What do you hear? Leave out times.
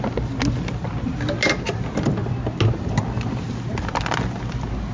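Clear plastic packet crackling in irregular sharp crinkles as it is handled and pulled open by hand, over a steady low hum.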